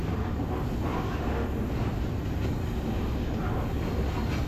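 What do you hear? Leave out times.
Freight train running on the rails: a steady, loud, heavy rumble with rattling from the cars.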